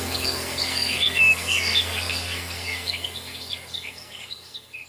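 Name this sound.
birdsong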